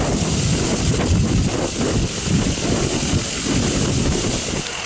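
Wind gusting against the microphone, an uneven low buffeting that drops away near the end.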